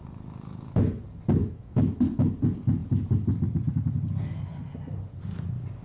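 Sharp knocks on a hard surface. Two loud ones come about a second in, then a quickening run of knocks fades out over about two seconds, and one more comes near the end, all over a steady low hum.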